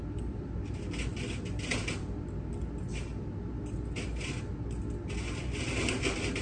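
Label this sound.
surgical instruments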